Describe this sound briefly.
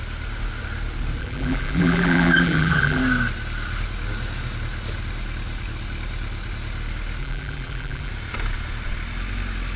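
Kawasaki ZX-14 sport bike's inline-four engine idling steadily, a low even rumble.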